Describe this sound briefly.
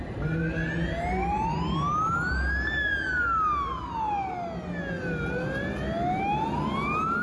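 Fire engine siren on a slow wail.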